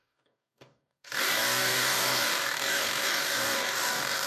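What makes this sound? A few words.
rotary hammer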